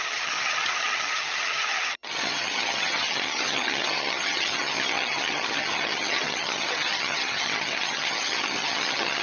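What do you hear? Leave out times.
Heavy rain and hail pelting down, a loud steady hiss with scattered sharp hits.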